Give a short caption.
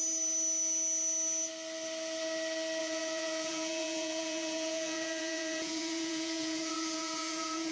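CNC router spindle milling an aluminium plate: a loud, steady whine with several overtones over a hiss.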